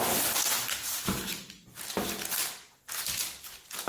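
Baking parchment paper rustling and crinkling as it is slid onto a metal baking tray and smoothed flat by hand, with a few soft knocks.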